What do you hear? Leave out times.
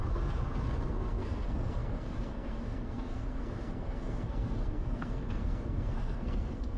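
Steady rumble of wind on the microphone and tyre noise from a bicycle riding along an asphalt road.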